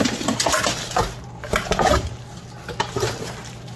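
Unpacking cookware: plastic wrap crinkling and cardboard rustling, with light knocks of a saucepan against the box. The crackling is busiest in the first two seconds, then thins to a few scattered crinkles.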